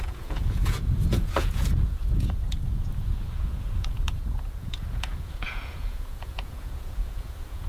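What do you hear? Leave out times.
Wind buffeting the camera's microphone on an open boat deck, an uneven low rumble, with scattered clicks and knocks as the camera is handled.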